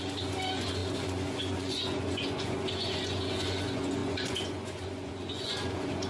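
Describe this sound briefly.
Potato and cauliflower pieces frying with cumin seeds in hot oil in a kadhai, sizzling, while a metal spoon stirs and scrapes against the pan in short clinks. A steady low hum runs underneath.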